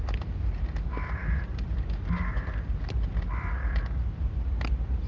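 A bird cawing three times, about a second apart, with a few sharp clicks from a cat crunching dry kibble.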